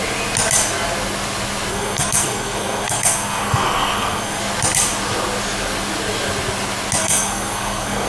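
Computer mouse clicking five times, one to two seconds apart. Each click is a quick double snap, the button pressed and then released.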